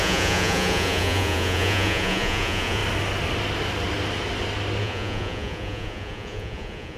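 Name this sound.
vehicle engine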